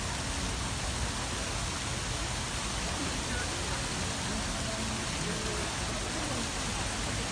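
Steady rushing outdoor noise, with faint distant voices of people.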